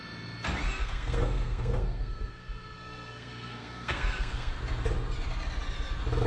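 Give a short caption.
1994 Mazda RX-7's turbocharged 13B-REW rotary engine hot-starting just after a drive.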